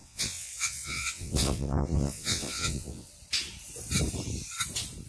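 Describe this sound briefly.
Spray gun of a two-component polyurethane foam spray machine hissing in short, irregular bursts, over a low rumble.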